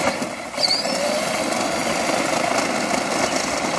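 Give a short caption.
12-volt Power Wheels Stinger XS ride-on buggy driving on asphalt: its electric drive motors and gearboxes running and its wheels rolling. The sound fades gradually as the buggy moves away.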